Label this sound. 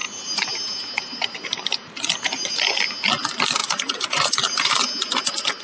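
kitchen utensil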